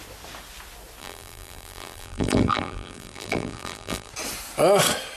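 A wooden front door being unlocked and pulled open: a loud clunk of the latch and door about two and a half seconds in, followed by a few lighter clicks.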